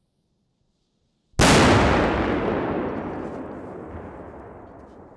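A large Barracuda firecracker going off with one loud bang about a second in, followed by a long echoing rumble that dies away over about four seconds.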